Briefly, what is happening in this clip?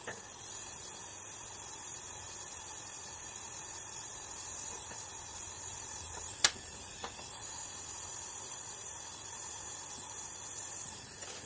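LPG gas torch flame hissing steadily while aluminium filler rod is melted along an aluminium engine cover. A few sharp clicks break in.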